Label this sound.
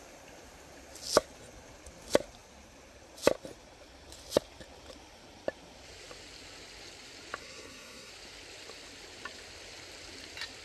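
cleaver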